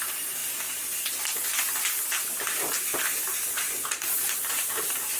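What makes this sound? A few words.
spray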